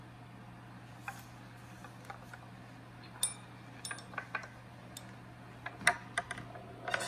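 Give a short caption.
A steel ball rolling down a wooden roller-coaster track, clicking and knocking against the wooden stick rails as it zig-zags down the plywood slopes.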